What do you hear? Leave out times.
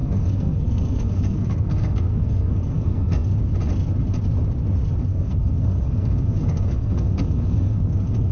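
Diesel-hydraulic engine of a DB class 294 shunting locomotive running with a steady low drone, heard from inside the cab, with scattered faint clicks from the wheels on the track.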